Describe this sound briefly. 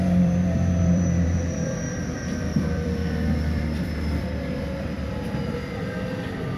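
Electric train heard from inside the car.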